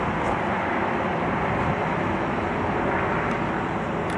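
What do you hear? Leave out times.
Heavy truck engine running steadily at idle, a constant low hum over a background rumble.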